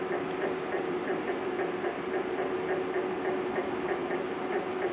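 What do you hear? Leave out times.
Homemade Fellows-type gear shaper running.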